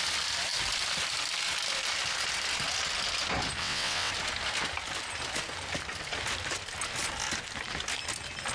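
Horse-driven oil mill in operation, heard from outside: a steady low rumble with scattered clicks and knocks from the mill and the draft horses at work, and one louder knock about three and a half seconds in.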